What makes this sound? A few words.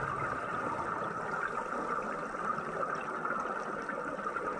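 water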